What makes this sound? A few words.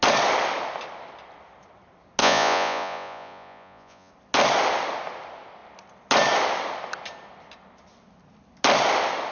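pistol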